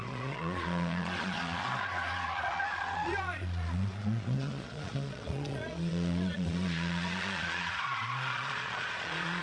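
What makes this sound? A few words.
car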